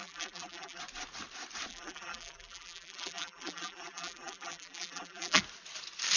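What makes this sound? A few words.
tree branch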